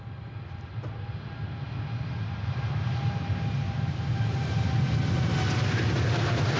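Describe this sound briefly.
Boeing 787-8 jet airliner taking off past the listener, its engines at takeoff power.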